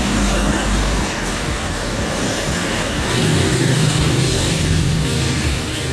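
Street traffic: motor vehicles running past with road noise, a low engine hum growing stronger in the middle as one goes by.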